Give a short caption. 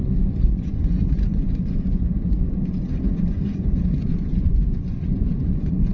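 Steady low rumble of a vehicle on the move: engine and road noise.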